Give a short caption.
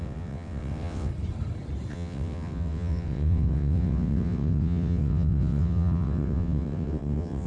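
Railroad tank cars of a freight oil train rolling past.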